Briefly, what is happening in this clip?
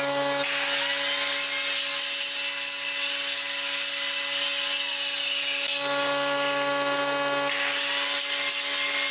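Handheld circular saw running with a steady whine and cutting across pine pallet slats in several passes, the rasp of the blade in the wood coming and going over the motor.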